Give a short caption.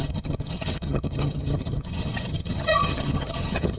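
Series 813/814 diesel multiple unit rolling into a station: a steady low rumble of engine and wheels, heavily buffeted by wind on the microphone.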